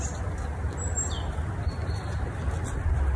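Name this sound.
bird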